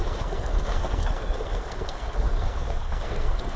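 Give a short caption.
Steady rush of waterfall water, with a deep rumble underneath.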